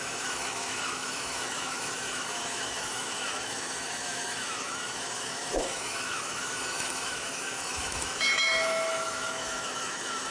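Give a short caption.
Pepper grinder grinding black pepper over a simmering wok.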